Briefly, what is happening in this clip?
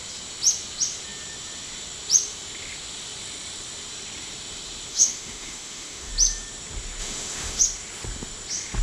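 Outdoor forest ambience: a steady high-pitched insect drone.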